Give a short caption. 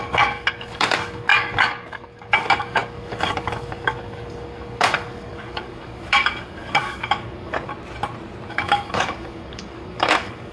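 A rudder bearing being taken apart by hand: its loose white rollers and aluminium housing and race clatter against each other and a metal tray in a string of irregular clinks and knocks, some in quick clusters.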